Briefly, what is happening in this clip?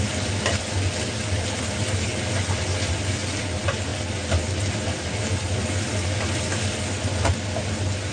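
Cabbage sizzling as it is stir-fried in a wok, with a wooden spatula and chopsticks now and then clacking and scraping against the pan, over a steady low hum.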